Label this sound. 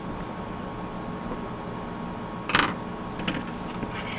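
laptop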